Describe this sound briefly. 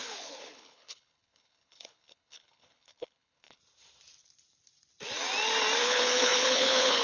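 Battery chainsaw's electric motor whining as it saws into the base of a small dead tree to fell it, its pitch wavering and dipping as the chain loads in the wood.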